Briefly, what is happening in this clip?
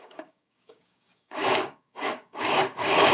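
Compact electric sewing machine (FHSM-505B) stitching through layered denim in stops and starts.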